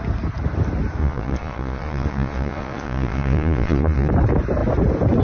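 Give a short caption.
Wind buffeting a phone's microphone, a low rumble that comes and goes in gusts.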